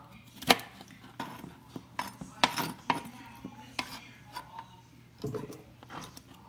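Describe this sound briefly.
Chef's knife cutting cucumber into bite-size chunks on a cutting board: irregular sharp knocks of the blade striking the board, some in quick succession.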